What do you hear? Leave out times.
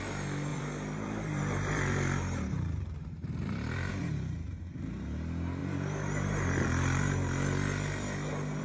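650 cc quad bike engine revving hard as the bike spins in tight circles on loose dirt.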